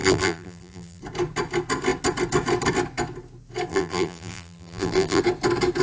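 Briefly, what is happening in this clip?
Steel thread file (metric 1.0 mm pitch, from a thread chaser kit) rasped rapidly back and forth over the threads of a steel flare nut, in runs of quick strokes with brief pauses. It is re-cutting threads that were flattened by over-aggressive wire-brushing.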